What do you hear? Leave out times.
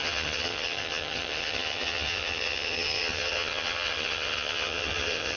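DeWalt DCCS620 20-volt cordless chainsaw with a 12-inch bar, on a 2 Ah battery, cutting steadily through a railroad tie. A continuous electric motor whine runs with the chain rasping through the wood, its pitch dipping slightly and recovering as the load changes.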